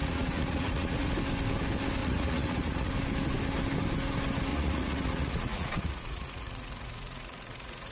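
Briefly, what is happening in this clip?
Honda Brio petrol engine running with its AC compressor engaged.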